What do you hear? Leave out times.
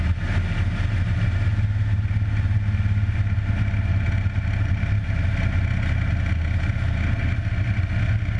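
Harley-Davidson Electra Glide's V-twin engine running steadily at cruising speed, with road noise, heard from on the moving motorcycle.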